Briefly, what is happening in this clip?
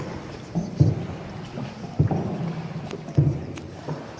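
Paddle strokes of a small hand-paddled boat inside a cave.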